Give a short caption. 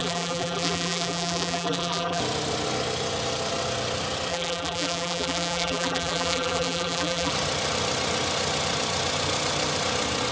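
Toyota RAV4's 2.4-litre 2AZ-FE four-cylinder engine idling steadily, heard close to the engine bay.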